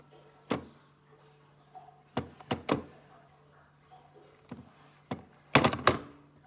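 Keys of an old plastic desk telephone being pressed and its handset handled: a series of sharp, irregular clicks and clacks, with the loudest cluster about five and a half seconds in, over a low steady hum.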